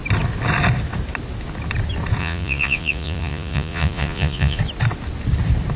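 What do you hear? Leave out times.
Young Light Sussex chicks peeping faintly in short runs of high chirps. There are sharp taps and rustles of pecking and scratching in wood shavings close to the microphone.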